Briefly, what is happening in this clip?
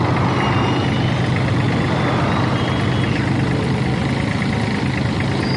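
Kubota U-30-5 compact excavator's diesel engine running steadily while the boom, arm and bucket are worked. A few short knocks from the machine break through.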